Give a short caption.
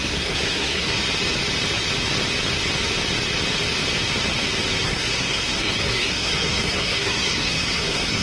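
Horizontal band sawmill running steadily, its band blade sawing through a large log: an even, unbroken machine noise with a hiss.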